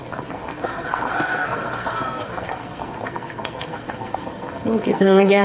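Chickens calling in the background: a faint drawn-out call about a second in, then a louder, wavering call near the end.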